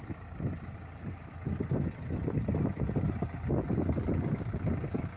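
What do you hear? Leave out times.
Agri King tractor engine running under load as it pulls a disc plough through the soil.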